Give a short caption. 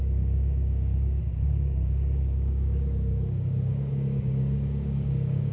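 Mitsubishi Lancer Evolution X turbocharged four-cylinder, fitted with a new ETS exhaust manifold and smaller-housing turbo, running steadily at idle. Its note wavers slightly a couple of times.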